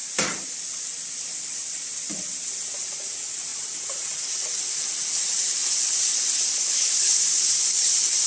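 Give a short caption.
Chicken pieces and chopped carrot and peppers sizzling steadily in a frying pan.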